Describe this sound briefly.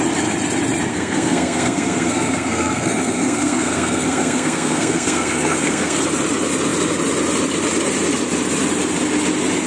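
Maxxi Bimo 102 crawler rice combine harvester running, a loud, steady engine and machinery drone that holds the same pitch throughout.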